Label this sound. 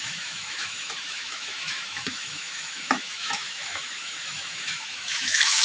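rain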